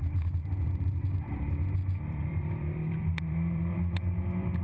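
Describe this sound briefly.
Toyota Vitz RS track car's four-cylinder engine heard from inside the cabin at full speed.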